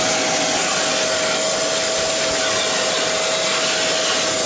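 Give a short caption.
Parkside wet and dry vacuum cleaner running steadily with a constant whine as its nozzle works over carpet.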